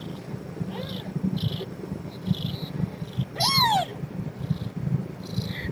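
A newborn kitten's single thin, high mew a little past halfway, rising then falling in pitch, among a few fainter squeaks, over a faint low purr from the nursing litter.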